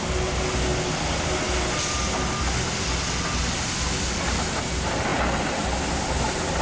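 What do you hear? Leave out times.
Diesel engines of heavy road-work trucks running steadily, with a continuous hiss over a low engine rumble.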